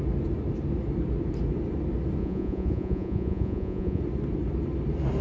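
Airbus A321 cabin noise while lining up on the runway for takeoff: a steady low rumble of the jet engines at low thrust, growing louder and fuller about five seconds in.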